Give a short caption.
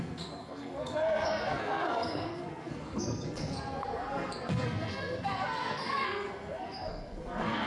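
A youth basketball game in a reverberant school gym: the ball bouncing on the hardwood floor, with indistinct shouts from players and spectators around it.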